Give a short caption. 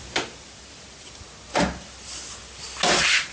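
Door knocks and thuds: about six separate bumps.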